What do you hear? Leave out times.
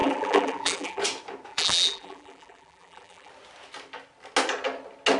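Metal hand tools and hardware clinking and clattering as they are handled and set down on a concrete floor, with a short metallic ring after several of the knocks.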